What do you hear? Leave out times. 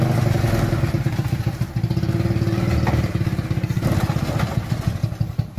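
Small petrol engine of a homemade mini vehicle running as it drives over bumpy yard ground, with its sheet-metal body rattling and clattering.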